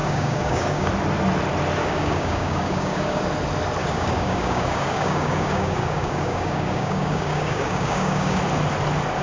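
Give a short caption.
Boat engines running with a steady low drone, over the wash of waves and wind on the microphone.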